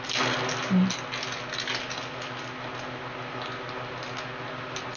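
Thin plastic mailer bag crinkling and crackling as fingers pick and tear it open, with scattered small ticks and one sharp crackle near the end.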